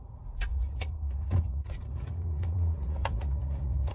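Scattered small clicks and rustles of rolling supplies being handled on a small tray, over a steady low rumble.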